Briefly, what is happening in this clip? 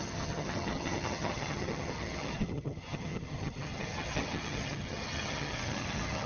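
Freight train of container wagons, hauled by a JR Freight EF200 electric locomotive, passing close by at speed: a continuous rumble and clatter of wheels on rail.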